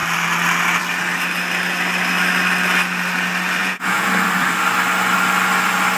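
Countertop blender running at full speed, chopping ice and fruit into a smoothie, its motor holding a steady pitch, with a momentary break about three and a half seconds in.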